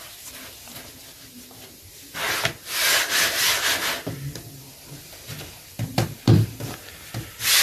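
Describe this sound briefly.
Hands working dough on a floured wooden board: long dry rubbing strokes across the wood.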